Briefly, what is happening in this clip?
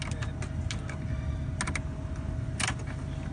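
2007 Ford F-150's engine idling steadily shortly after a cold start in snow, heard from inside the cab, with the light clicks of dashboard buttons being pressed.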